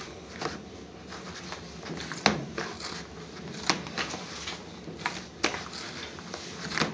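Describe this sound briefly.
Chapati dough being kneaded and beaten by hand in a bowl.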